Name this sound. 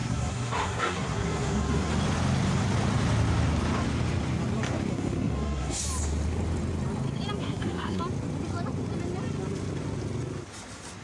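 motorcycle engine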